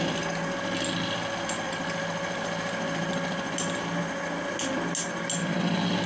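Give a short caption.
Milling machine running.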